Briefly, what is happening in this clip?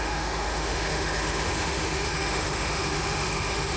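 2009 Mercedes-Benz ML350's V6 engine idling steadily, running again after a new fuse box replaced the burnt-out one that had kept it from starting.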